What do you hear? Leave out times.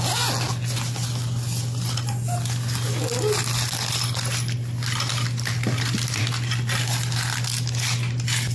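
Hands unpacking a gimbal box: packaging and plastic wrapping rustling and crinkling, with scattered light clicks and taps, over a steady low hum.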